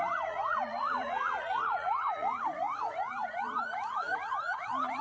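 Ambulance sirens sounding together: a fast yelp rising and falling about three times a second over a slower wailing tone, changing near the end to quick, repeated rising whoops.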